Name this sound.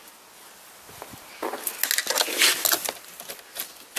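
handling noise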